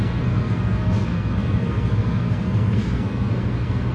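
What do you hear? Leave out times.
Steady low mechanical hum with a few faint ticks scattered through it.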